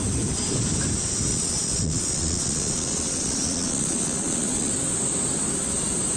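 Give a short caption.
A chorus of cicadas gives a steady, high-pitched shrill hiss.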